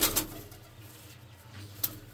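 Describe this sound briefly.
Domestic pigeons cooing.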